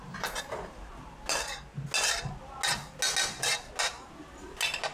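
Metal spatula clanking and scraping against a wok in about nine quick strokes at uneven intervals, as the cook stir-fries.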